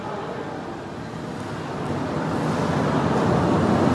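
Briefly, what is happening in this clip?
Recorded ocean surf played through the loudspeakers of an immersive wave-projection room.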